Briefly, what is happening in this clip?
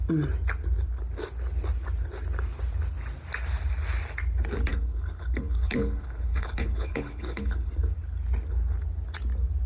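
A person chewing close to the microphone, eating white rice, sausage and raw cucumbers, with many short crisp crunches scattered between softer chewing.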